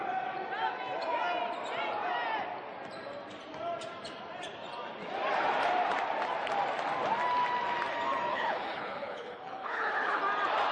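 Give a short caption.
Basketball game sound: a ball bouncing on the hardwood court amid crowd noise and voices.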